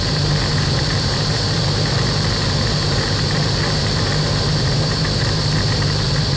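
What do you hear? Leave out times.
Microlight aircraft engine and propeller running steadily and loud, with a constant high-pitched whine above the engine note.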